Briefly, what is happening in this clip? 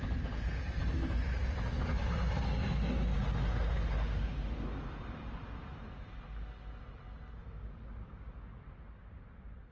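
An electric NS passenger train passes on the line.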